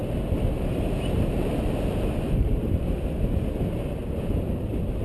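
Wind rushing over the camera microphone of a tandem paraglider in flight, a steady low buffeting. Near the end a flight variometer starts to beep in short repeated tones, signalling that the glider is climbing.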